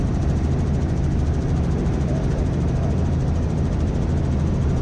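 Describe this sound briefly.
Robinson R44 Raven II helicopter in cruise flight, heard from inside the cabin: a steady, loud drone of the main rotor and its six-cylinder piston engine.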